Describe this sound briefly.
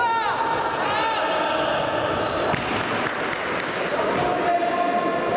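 Indoor futsal play: shoes squeaking on the sports-hall floor as players run and turn, with knocks of the ball being kicked and hitting the floor, all echoing in the large hall.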